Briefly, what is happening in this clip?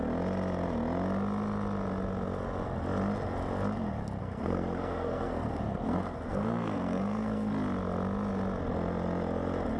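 Honda CRF450R single-cylinder four-stroke engine driving a Timbersled snowbike through deep snow, its pitch rising and falling as the throttle is worked.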